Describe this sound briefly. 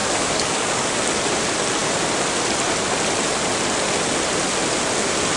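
Waterfall: water pouring over rock ledges in a steady, unchanging rush.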